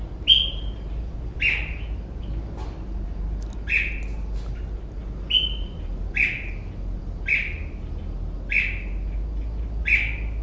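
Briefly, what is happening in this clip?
Caged white-cheeked red-whiskered bulbul singing.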